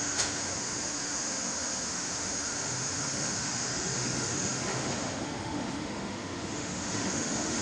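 SC200GZ rack-and-pinion construction hoist running as its cage climbs the mast: a steady mechanical drive noise with low tones, and a whine that rises in pitch about halfway through. A sharp click about half a second in and a loud clank at the very end.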